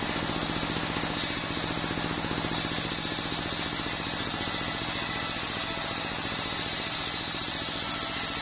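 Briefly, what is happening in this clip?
Homemade circular sawmill driven by a single-cylinder diesel engine running steadily.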